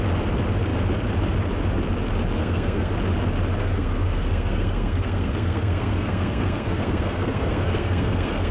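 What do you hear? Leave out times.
Torrential rain pelting steadily on a car's roof and windscreen, heard inside the cabin over the car's low driving rumble.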